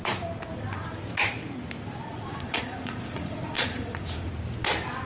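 Brown slime, clear slime mixed with coffee, coffee creamer and sugar, being stretched and folded by hand, giving a sharp pop or snap about once a second.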